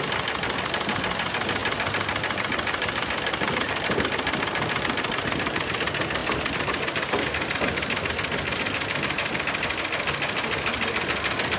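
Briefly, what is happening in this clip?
Sir William Prescott triple-expansion steam engine's machinery running as it is started.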